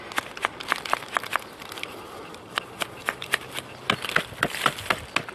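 Irregular small clicks and scrapes as gloved fingers rub soil off a small metal pipe lid and turn it over, the ticks coming thicker toward the end.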